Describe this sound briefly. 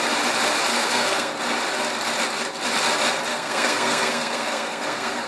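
Heavy rain and gusting wind of a severe thunderstorm, heard as a loud, rushing noise.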